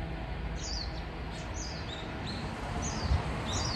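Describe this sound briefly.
Birds chirping.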